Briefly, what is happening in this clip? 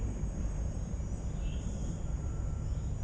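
Outdoor ambience: a steady low rumble.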